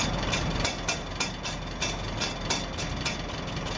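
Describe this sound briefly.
Farmall Super H's four-cylinder gasoline engine idling steadily, heard at the exhaust stack, with the hinged flapper rain cap on top of the stack clicking rapidly as the exhaust pulses lift and drop it.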